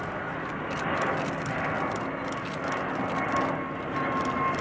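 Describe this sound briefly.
Airbus A300-600ST Beluga on final approach, its two General Electric CF6-80C2 turbofans running at approach power.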